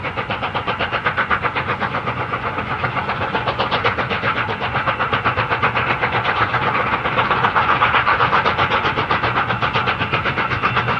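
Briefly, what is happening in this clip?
Two QJ-class 2-10-2 steam locomotives double-heading a train, their exhaust beats chuffing rapidly and steadily.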